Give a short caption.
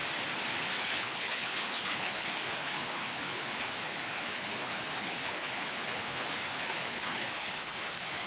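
Heavy rain pouring down steadily, a dense even hiss of drops on muddy ground, with three very brief gaps where the sound cuts out.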